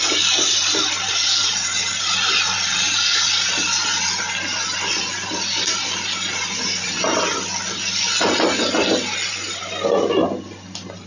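Onions, tomatoes and cashews sizzling in a nonstick kadai while a silicone spatula stirs and scrapes through them. Near the end, a glass lid clinks down onto the pan.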